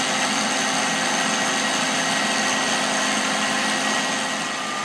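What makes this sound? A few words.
stand mixer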